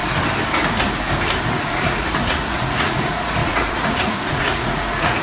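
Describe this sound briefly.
Automatic triangular nylon-mesh tea bag packing machine running steadily: rapid, continuous clicking and clattering over a steady hiss.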